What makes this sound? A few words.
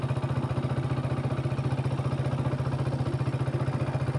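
boat engine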